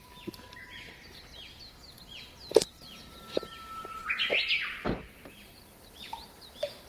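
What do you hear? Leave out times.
Birds chirping repeatedly, a steady string of short calls.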